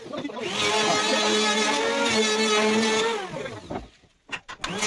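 An electric power tool's motor runs at a steady pitch and winds down, starts up again about a second in, runs for about two seconds and winds down again. A few sharp clicks follow, then it starts up once more near the end.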